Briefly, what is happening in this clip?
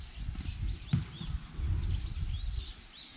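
Small birds chirping: many short, arching calls repeated throughout, high-pitched, with an uneven low rumble underneath and a few sharp clicks.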